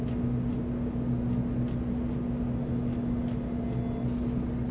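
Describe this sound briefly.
Steady machine-like room hum with a constant low tone, as from ventilation or mains hum, and a few faint ticks.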